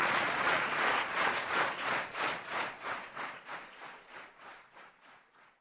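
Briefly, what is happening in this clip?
Theatre audience applauding.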